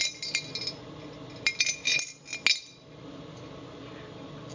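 Two nickels clinking against the inside of a metal piggy bank as they are shaken and tipped out. There is a cluster of ringing metallic clinks at the start and another about two seconds in, then a single faint click near the end.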